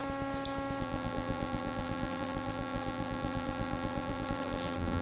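Steady electrical hum with a buzzing stack of even overtones, with a few faint ticks about half a second in and a louder low rumble coming in near the end.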